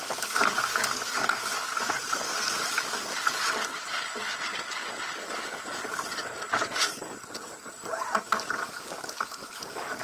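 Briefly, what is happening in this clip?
Pacer sailing dinghy's hull rushing and splashing through choppy water, with wind noise and a few sharp knocks.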